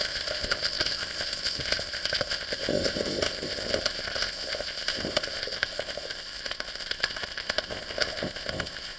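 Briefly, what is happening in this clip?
Underwater ambience picked up by an action camera in its waterproof housing at about a metre depth: a steady hiss thick with fine crackling clicks, with a few low thumps and swishes now and then.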